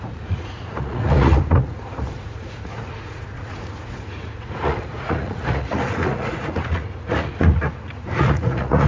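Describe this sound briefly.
Plastic kayak hull scraping and knocking against a metal rooftop cargo basket and J-style kayak carrier as it is slid into place.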